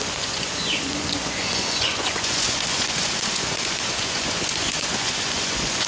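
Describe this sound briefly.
A wood fire crackling faintly under shrimp roasting on a flat stone, with scattered small pops and ticks.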